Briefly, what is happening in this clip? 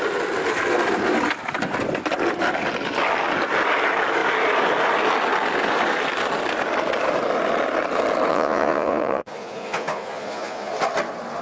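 Skateboard wheels rolling on asphalt right by the microphone, a steady loud rolling noise.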